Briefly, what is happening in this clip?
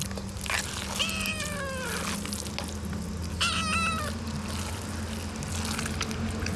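Hungry tabby kitten meowing for food, about five short meows, several falling in pitch.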